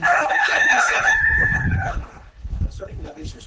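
A rooster crowing once, a long call of about two seconds that holds one pitch and drops at the end. A man's voice is heard briefly just before it.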